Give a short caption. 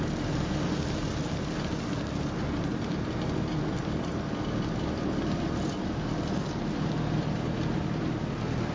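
Dewulf Kwatro self-propelled potato harvester running while it lifts potatoes: a loud, steady machine noise over a low engine drone.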